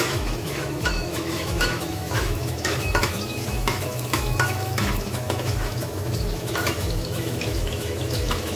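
Metal spatula scraping and tapping a frying pan as chopped garlic is stirred in sizzling hot oil, frying toward golden brown. A low pulse about twice a second runs underneath.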